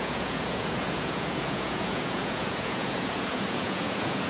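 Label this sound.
waterfall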